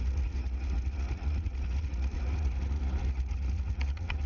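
Wind buffeting the microphone over the rumble of a mountain bike's tyres rolling on rough asphalt, a loud steady low noise. A couple of sharp clicks from the bike come about three and a half seconds in.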